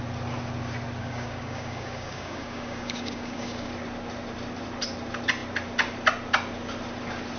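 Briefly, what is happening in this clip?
Steady low mechanical hum.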